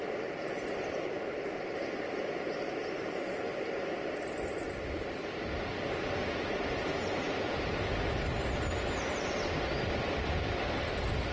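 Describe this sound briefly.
Outdoor woodland ambience: a steady hiss with faint, scattered high bird chirps.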